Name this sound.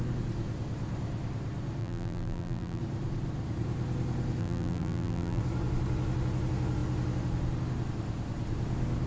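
pickup truck engine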